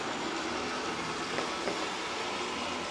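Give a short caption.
AHM C-Liner HO-scale model diesel locomotive running on the track at about a third throttle, its motor and gears giving a steady, loud growl.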